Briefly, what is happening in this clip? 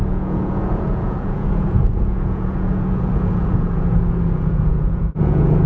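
Tuned 600 hp Mercedes CLS 63 AMG V8 heard from inside the cabin while driving at town speeds. The deep engine and exhaust note rises and falls with the throttle, with a few brief breaks.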